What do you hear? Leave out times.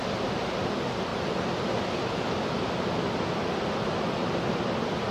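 Steady rushing roar of an Antonov An-124-100M's four Progress D-18T turbofan engines on final approach to landing.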